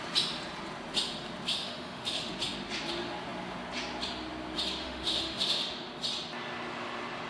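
Barn swallows giving short, sharp high chirps, about a dozen at irregular intervals over some six seconds.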